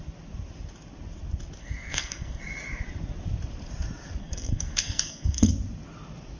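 Scissors cutting stiff chart paper in a few short, separate snips.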